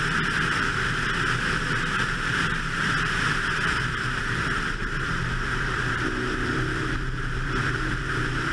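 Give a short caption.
BMW 2002's four-cylinder engine running hard on track, its note rising and falling in pitch through the lap. A constant rush of wind over the bonnet-mounted camera's microphone runs beneath it.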